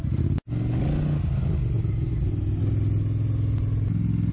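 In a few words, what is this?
ATV engine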